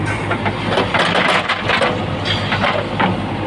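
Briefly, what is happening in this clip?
JCB 3DX backhoe loader's diesel engine running steadily under load while the backhoe bucket digs into soil, with sharp knocks and scrapes of the bucket against earth and stones at irregular moments.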